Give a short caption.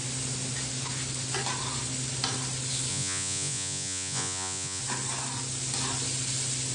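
Chopped vegetables and tomatoes sizzling steadily in a frying pan over a low hum.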